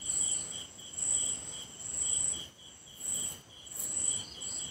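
Crickets chirping: faint, high-pitched trills pulsing about once a second.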